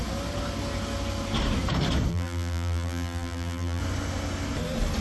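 JCB backhoe loader's diesel engine running with a steady low rumble. About a second in there is a loud clattering burst lasting under a second.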